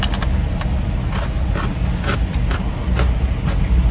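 A crunchy keto chocolate sandwich cookie being chewed: a string of short, soft crunches spread over a few seconds, over a low steady rumble.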